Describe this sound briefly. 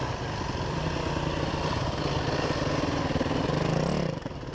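Off-road motorcycle engine running as the bike is ridden along a dirt trail.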